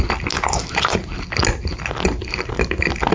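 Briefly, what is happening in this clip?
A person biting into and chewing sweet bread and pastry, with crackling, crunchy bites and chewing.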